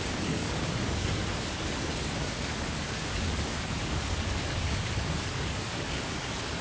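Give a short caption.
Steady rain during a thunderstorm.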